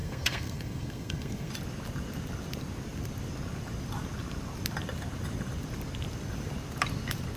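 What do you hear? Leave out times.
Outdoor ambience.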